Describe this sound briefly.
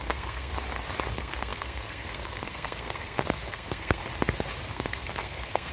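Steady rain falling on leaves, grass and wet ground, with many individual drops ticking sharply close by.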